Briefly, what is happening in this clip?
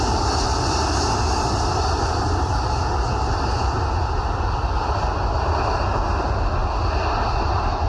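Jet engines of an Airbus A350, Rolls-Royce Trent XWB turbofans, making a loud steady roar.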